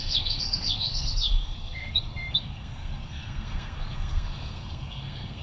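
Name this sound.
songbird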